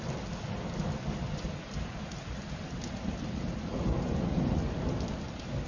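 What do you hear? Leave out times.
Steady rain falling.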